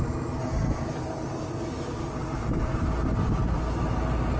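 Propane hissing from a leak somewhere in the LPG conversion system of a GAZelle's engine bay, over a steady low hum, with a few short knocks as the hoses are handled. The leak comes with a strong smell of gas and a gas system that won't run the engine.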